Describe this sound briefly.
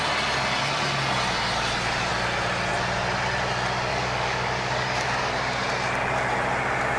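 Motor-vehicle engine and road noise heard from inside a moving car.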